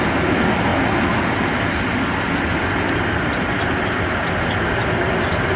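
Steady low rumble of a departing Airbus A300's jet engines heard from a distance, with no change in level.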